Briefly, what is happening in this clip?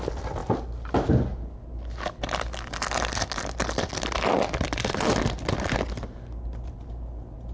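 The plastic wrapping and packaging of a trading card box being torn open and crinkled, with the foil card packs handled.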